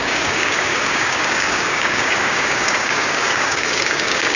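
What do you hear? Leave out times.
Heavy rain pouring onto bare red earth, puddles and grass: a dense, steady hiss.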